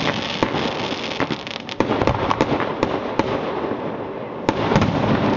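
Fireworks display: a steady crackle of bursting shells with many sharp bangs, coming thick around one and a half to two and a half seconds in and again about four and a half seconds in.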